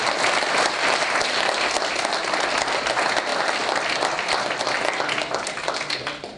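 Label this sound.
audience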